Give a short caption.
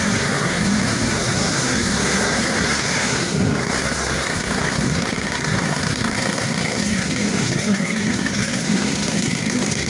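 Engines of a convoy of scooters and motorcycles running steadily at low speed, heard from one of the moving bikes.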